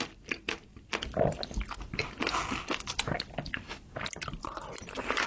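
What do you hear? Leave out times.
Close-miked eating sounds of fresh whole strawberries being bitten and chewed: wet mouth noises with many short sharp clicks, in bouts separated by brief pauses.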